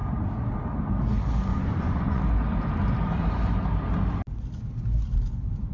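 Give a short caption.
Road and engine noise heard inside a moving car's cabin, a steady low rumble with tyre hiss.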